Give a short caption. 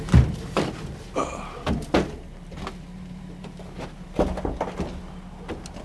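Footsteps on frozen ground strewn with pine needles and patches of snow.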